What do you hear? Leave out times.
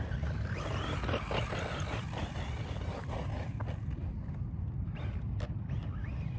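Brushless motor of a 1/16-scale RC truck whining, with its tyres crunching on loose gravel and dirt. The sound fades as the truck drives off.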